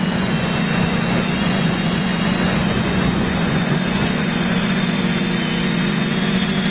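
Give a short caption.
Small drone's electric motors and propellers running steadily, heard through the camera on board: a loud hum under a thin high whine that wavers in pitch.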